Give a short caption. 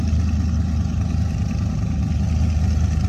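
Cigarette 42 Tiger powerboat's inboard engines idling on the trailer, a loud, steady, deep rumble.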